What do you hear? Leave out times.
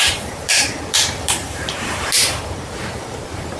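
A series of short, sharp clicks and crunches at irregular intervals.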